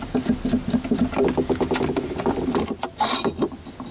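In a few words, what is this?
drill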